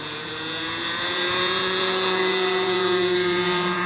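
OS 65LA two-stroke glow engine of a model airplane at full throttle on its takeoff roll, its pitch rising over the first second or so and then holding, growing louder until near the end.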